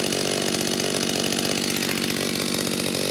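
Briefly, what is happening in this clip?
Stihl 08-S two-stroke chainsaw idling on the ground.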